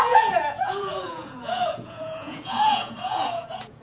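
Several people whooping and laughing in celebration, the cheering gradually dying down with a last brief burst near the end.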